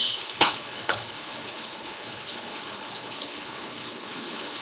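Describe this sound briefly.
Mutton koftas sizzling steadily as they fry directly in oily masala in a wok.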